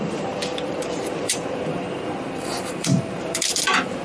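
Sharp clicks and clatter of plastic pneumatic air tubing being handled and pushed into push-in fittings on the cabinet's valves: a single click about one and a half seconds in, another about three seconds in, then a quick run of clicks near the end, over a steady hum.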